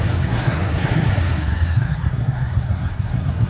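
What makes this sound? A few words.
motorcycle engine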